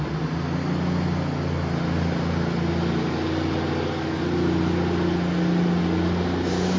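Class 150 Sprinter diesel multiple unit pulling away from a station, its underfloor Cummins diesel engines running under power with a steady engine note. A hiss of air starts suddenly about six and a half seconds in.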